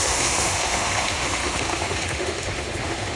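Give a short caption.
Breaded squid frying in a small saucepan of hot oil.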